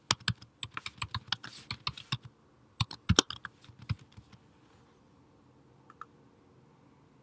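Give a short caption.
Typing on a computer keyboard.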